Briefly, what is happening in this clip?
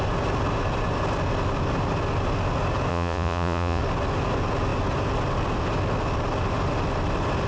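A vessel's engine running steadily while under way, heard aboard as a loud, unbroken low hum with a rushing noise over it.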